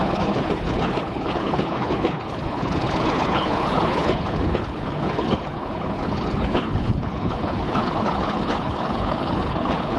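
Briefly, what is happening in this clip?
Diesel locomotive running under power as it hauls a train of coaches past, with the wheels clicking over the rail joints as the coaches roll by.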